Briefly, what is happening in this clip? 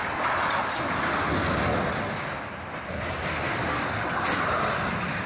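Loud outdoor road and wind noise from a phone recording beside a highway.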